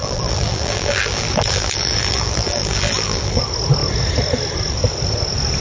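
Insects trilling steadily at one high pitch, with two short sharp clicks a quarter second apart about one and a half seconds in.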